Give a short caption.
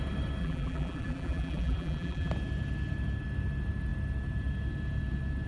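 Helicopter in flight heard from inside the cabin: loud, steady rotor and engine noise with a constant high whine.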